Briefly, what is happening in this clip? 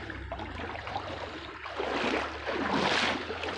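Shallow creek water rushing over rocks, with louder splashing swishes from wading.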